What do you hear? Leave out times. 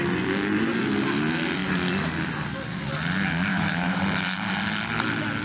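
Dirt bike engines revving on the race track, their pitch rising and falling as the riders open and close the throttle.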